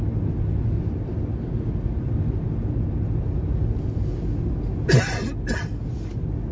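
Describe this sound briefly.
Car driving on a snow-covered highway, heard from inside the cabin as a steady low road and engine rumble.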